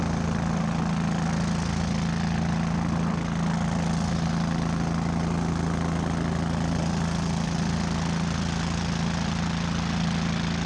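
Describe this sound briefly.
23 hp Kohler engine on a Go Devil long-tail mud motor, running steadily under load as it pushes the boat through shallow swamp water.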